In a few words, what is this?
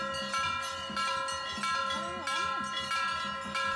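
temple bell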